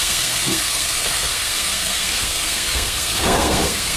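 Crab rangoons frying in oil at about 350°F, a steady faint sizzle. A brief low sound rises over it about three and a half seconds in.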